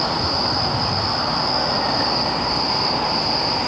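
Steady chorus of crickets, an unbroken high-pitched trill, over a constant hiss of outdoor noise.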